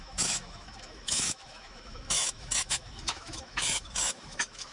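Electric arc welding: a string of short tack welds, each a brief burst of hissing crackle about a third of a second long, roughly one a second, over a steady low hum.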